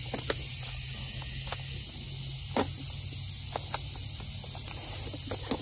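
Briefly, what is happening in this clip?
Sharp clicks, about seven of them and scattered, from the controls and handle of a Husqvarna Power Axe battery chainsaw being worked while the saw fails to start: its motor does not run. A steady high hiss of evening insects lies underneath.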